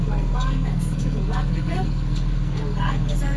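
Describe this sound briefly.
School bus engine running steadily at low revs as the bus creeps forward through a cone maneuver, a constant low drone that doesn't change.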